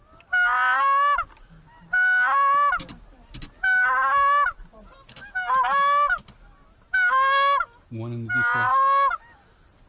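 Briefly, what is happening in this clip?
Goose honks repeated one after another.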